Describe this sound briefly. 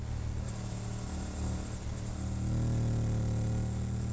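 Honda VTR1000F Firestorm's 1000cc V-twin with a Staintune exhaust, running at road speed through a run of bends.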